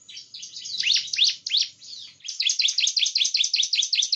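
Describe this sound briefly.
Bar-winged prinia (ciblek) singing.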